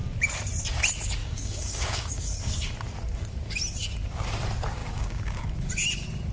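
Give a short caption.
Dry leaf litter rustling and crackling in short, uneven bursts as long-tailed macaques run and scuffle over it, with a few brief high squeaks.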